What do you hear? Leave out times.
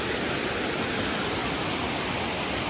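Fast mountain river running over boulders: steady rushing of whitewater rapids.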